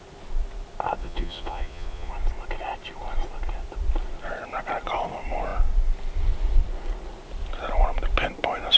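A man whispering in a few short bursts over a steady low rumble on the microphone.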